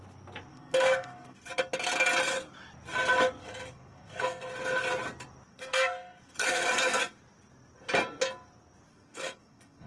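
Red hydraulic floor jack pumped by its long handle to lift the front end of a 1976 GMC motorhome: a squeaky metallic scrape on each stroke, about one every second or two, with a few sharp metal clicks in between.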